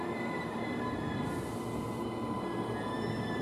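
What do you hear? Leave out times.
Queensland Rail NGR electric train pulling in along the platform and growing slightly louder as it comes alongside.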